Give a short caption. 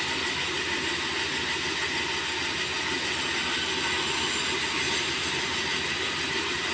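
Large vertical sawmill bandsaw running steadily and cutting merbau hardwood boards: a dense mechanical din with a thin high whine.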